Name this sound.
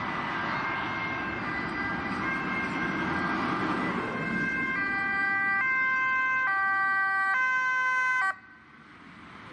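ambulance siren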